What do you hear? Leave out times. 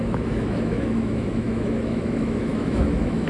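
R160 subway car heard from inside while running: a steady low rumble of the train on the track.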